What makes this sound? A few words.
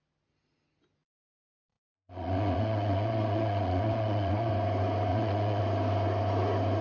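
lathe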